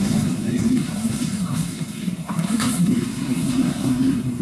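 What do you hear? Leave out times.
Indistinct murmur of voices talking quietly in the room, with a few scattered knocks and clicks.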